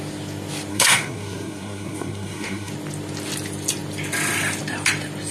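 Hands pulling boiled meat off a bone into an aluminium bowl: soft, wet handling noises with a few light clicks and taps, about a second in and near the end, over a steady low hum.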